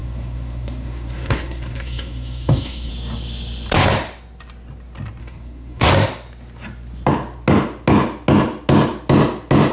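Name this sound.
hammer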